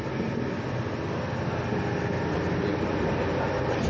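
Steady loud drone of a ship's engine-room machinery, a dense rumble with a low hum, with a brief knock near the end.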